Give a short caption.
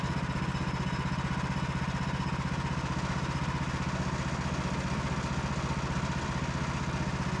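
Engine of a portable bandsaw sawmill running steadily.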